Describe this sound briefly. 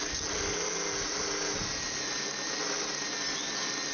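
Small electric bench grinder running steadily while brass miner's lamp parts are pressed against its buffing wheel.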